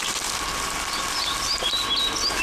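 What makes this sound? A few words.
leaf rustling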